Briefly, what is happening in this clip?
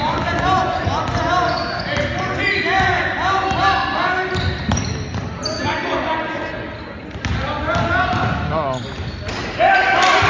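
Basketball game on a hardwood gym court: the ball bouncing and many short squeaks, with voices in the background, all echoing in the large gym.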